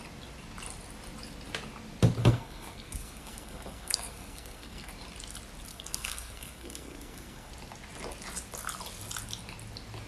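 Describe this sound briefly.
Close-miked chewing and mouth sounds of a person eating honey-drizzled rotisserie chicken, with scattered small wet clicks and smacks.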